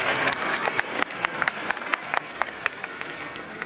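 Audience applauding. The dense clapping thins out into scattered single claps and dies away.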